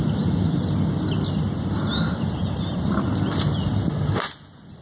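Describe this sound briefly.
A golf club (an 8-iron) striking the ball out of long, dry rough.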